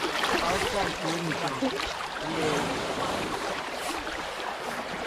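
River water splashing and streaming around a bathing elephant, close to the microphone.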